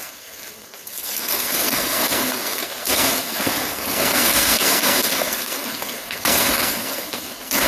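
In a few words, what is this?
impacts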